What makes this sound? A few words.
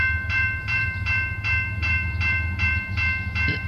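crossing bell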